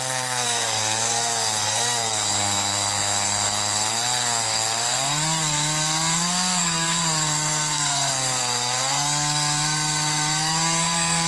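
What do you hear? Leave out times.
Homelite 410 two-stroke chainsaw running at high speed while bucking an oak log.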